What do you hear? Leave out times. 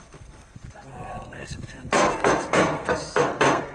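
Meat cleaver chopping a smoked pork roast on a plastic cutting board.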